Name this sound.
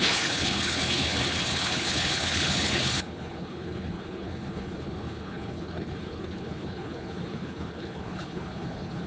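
car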